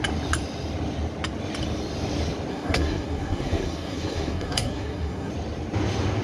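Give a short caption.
Milling machine running, its toothed disc cutter cutting clutch teeth into a metal workpiece.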